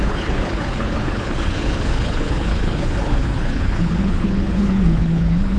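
Road traffic on a city street: vehicle engines running close by, with a steady low rumble. About three and a half seconds in, a low tune of held notes stepping in pitch begins over it.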